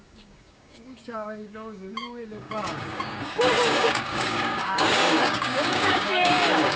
Lupane, Zimbabwe - Borehole encounters…
Men are passing the borehole too; hanging on for a little chat…. I don’t make any further recordings on our way back to Thembi’s homestead since a heavy metal bucket full of water needs to be balanced on my head… My deep admiration to all those many women who do this work day after day for their families… and with much love and laughter in the face of heavy work or adversity…!
Thembi Ngwabi is a dancer, actress and former bass guitarist with the all-women-band “Amakhosigasi”, she is heading the Amakhosi Performing Arts Academy APAA.
The Interview with Thembi Ngwabi from 29 Oct. 2012 can be found at :